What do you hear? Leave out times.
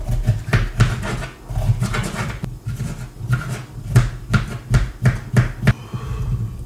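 Kitchen knife chopping red bell peppers on a cutting board.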